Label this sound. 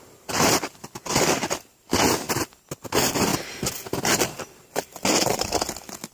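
footsteps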